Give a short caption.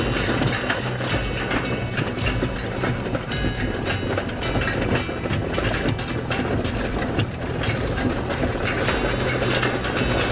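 Four-bar hay rake clattering and rattling steadily as it is pulled through the hay, over the steady hum of the tractor engine.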